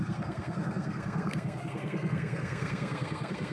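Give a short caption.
A small fishing boat's motor running steadily at cruising speed, with a fast, even engine pulse.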